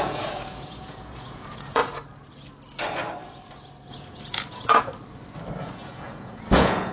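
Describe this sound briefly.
Handling at the gas grill with the cooking utensils: a string of about seven separate sharp clicks and clanks, some with a short ring.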